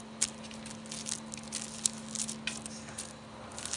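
Light, irregular taps and rustles as a kitten bats and grabs at a dangling cord with its paws, over a faint steady hum.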